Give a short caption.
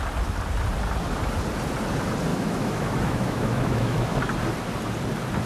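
Steady heavy rain with thunder.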